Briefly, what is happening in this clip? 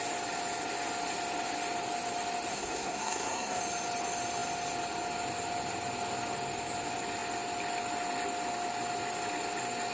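Drill press running, its bit drilling into a square metal block, with a steady hiss.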